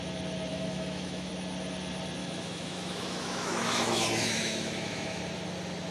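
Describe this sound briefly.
Diesel tractor engines running steadily under load while rotary tillers churn a flooded rice paddy, a continuous low drone.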